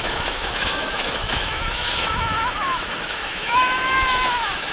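A child's high, drawn-out calls without words, twice, the second and clearer one about three and a half seconds in, over a steady rushing noise.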